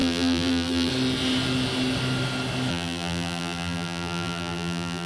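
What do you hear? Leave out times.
Electric motors and propellers of the eLazair ultralight floatplane at full power on its takeoff run across the water.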